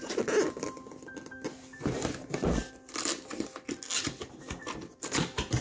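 Cardboard box being opened by hand: flaps pulled apart, cardboard scraping and tearing, with packaging crinkling in irregular bursts and a few sharp louder rips.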